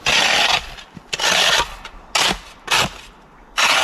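A small shovel's blade chopping and scraping into packed snow at the foot of an upright log, five rasping strokes: two longer ones in the first two seconds, two short ones, then a longer one near the end.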